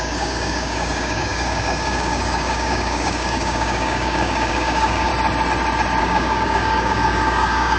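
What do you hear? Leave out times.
Duplicating lathe running as it turns a wooden baseball bat blank.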